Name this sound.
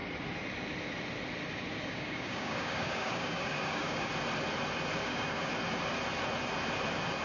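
ventilation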